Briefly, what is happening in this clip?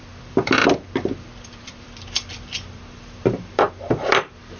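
Sharp metal clicks, clinks and knocks from a Victor 77 gumball vending machine mechanism being handled and worked apart as its handle is removed.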